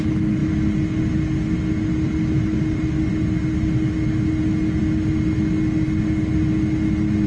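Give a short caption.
Jet airliner taxiing: a steady engine drone and rumble with a constant hum tone.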